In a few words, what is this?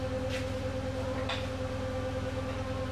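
machine hum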